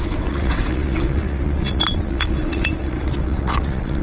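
Glass bottles and shards clinking among stones as they are handled: three sharp clinks about two to three seconds in, two of them with a short bright ring. Underneath runs a steady low rumble with a faint hum.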